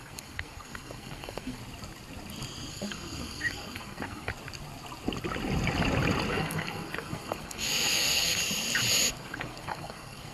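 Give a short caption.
Scuba diver breathing through a regulator underwater.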